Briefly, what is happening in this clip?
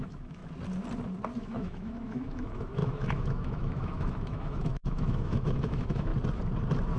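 Mountain bike rolling over a dirt trail, with a steady rumble and many small rattles and clicks, and wind buffeting the camera microphone.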